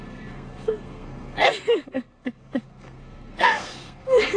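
A woman's voice in a few short, high, wavering exclamations and laughs with no clear words, over a steady low hum.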